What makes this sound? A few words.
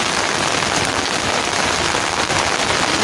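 rain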